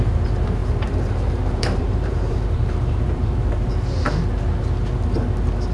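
Steady low hum of room noise, with a few scattered light clicks and taps. The loudest click comes about one and a half seconds in.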